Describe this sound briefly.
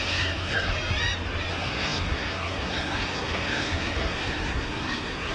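A crowded colony of gulls screaming, many calls overlapping without a break, over a steady low hum.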